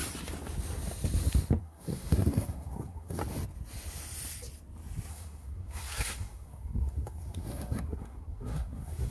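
Handling noise: a nylon puffer jacket rustling and rubbing against the phone's microphone in irregular scratchy swishes over a low rumble.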